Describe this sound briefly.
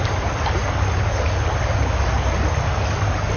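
Shallow creek water running steadily over a riffle, with a constant high-pitched chorus of insects such as crickets shrilling over it.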